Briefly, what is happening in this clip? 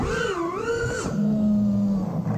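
Brushless motors and propellers of a 5-inch FPV quadcopter (T-Motor F60 Pro IV, 1950 kV) whining in flight. The pitch swoops up and down constantly with the throttle, and it dips briefly in loudness a few times. Heard close up from the drone itself.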